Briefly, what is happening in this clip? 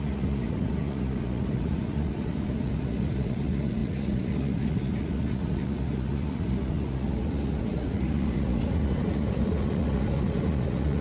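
Airliner cabin noise of the jet engines.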